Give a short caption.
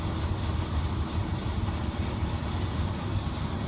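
Steady low road and rail rumble heard from inside a moving car's cabin, with a Norfolk Southern freight train running alongside.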